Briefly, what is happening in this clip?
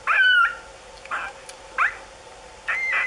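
Newborn, two-day-old Lagotto Romagnolo puppies squeaking and whining while nursing.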